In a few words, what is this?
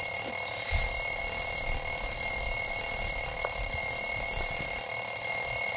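alarm bell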